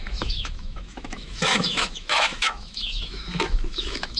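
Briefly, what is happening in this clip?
Metal spoons scraping and clinking against a metal pot and plastic jars as chopped pickle mixture is scooped and packed in: a string of short irregular clicks and scrapes.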